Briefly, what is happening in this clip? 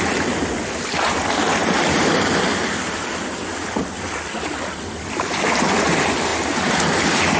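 Steady rushing-water noise, like surf, with a few brief soft knocks.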